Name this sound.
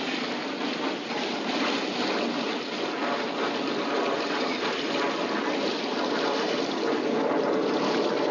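water splashing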